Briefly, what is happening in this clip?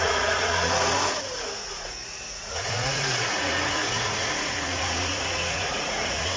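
A faint steady hum.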